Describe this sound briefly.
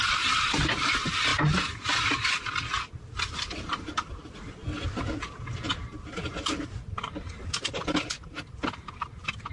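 Handling noises from a vacuum cleaner's plastic retractable cord reel and its power cord: rubbing and rustling along the cable, with scattered sharp clicks and knocks against the wooden bench.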